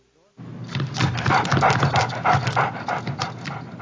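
A dog panting quietly, with quick soft breaths starting about half a second in.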